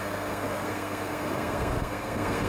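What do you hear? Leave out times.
Metal clicks and clinks as a 19 mm four-flute end mill is fitted and tightened in the spindle collet of a CNC-converted Sieg X2 mini mill.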